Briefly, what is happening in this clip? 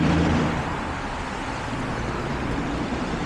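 Continuous road traffic: cars on the bridge roadway over the steady drone of freeway traffic below.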